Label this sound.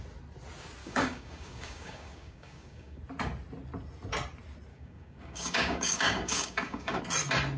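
tow hook install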